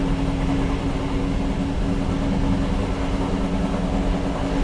train from munich to zurich, near buchloe
recorded june 7, 2008. - project: "hasenbrot - a private sound diary"